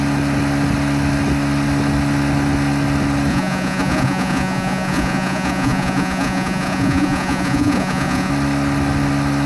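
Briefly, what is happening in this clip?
Tow boat's engine running steadily while pulling a hydrofoil rider, heard from on board: a loud, even hum that holds one pitch throughout.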